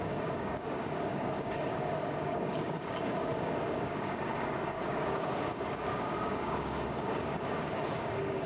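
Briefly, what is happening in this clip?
Boat engine running steadily: a loud, even mechanical drone with no change in pace.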